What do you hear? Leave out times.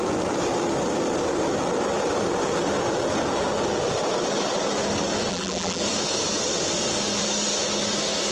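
Turbofan engines of an Embraer 190 jet running as it rolls out and taxis: a steady, even jet noise with a faint low hum.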